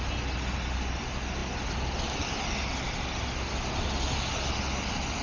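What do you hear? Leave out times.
City street traffic: a steady rumble of passing cars and heavy vehicles under a constant hiss.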